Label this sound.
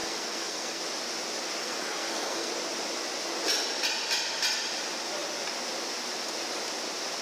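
metal scraper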